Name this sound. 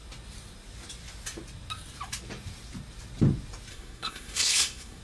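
marker pen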